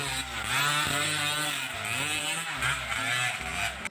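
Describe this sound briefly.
Motocross dirt bike engine revving up and down over and over, its pitch rising and falling in repeated swells.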